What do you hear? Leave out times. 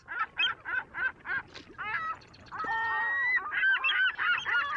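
Geese honking.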